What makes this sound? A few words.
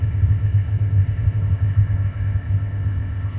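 train horn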